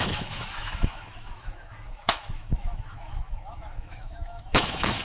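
Aerial firework shells bursting: a loud bang just after the start that rumbles on, another about halfway through, and two in quick succession near the end, with fainter booms between.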